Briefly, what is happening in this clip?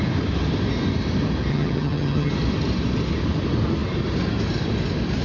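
CSX freight train's open-top hopper cars rolling steadily past over a street grade crossing: a continuous, even rumble of steel wheels on the rails.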